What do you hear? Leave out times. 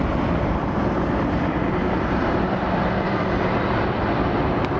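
Articulated lorries driving round a roundabout: steady diesel engine and tyre noise as a DAF tractor unit with a curtainsider trailer passes and a bulk tanker lorry follows.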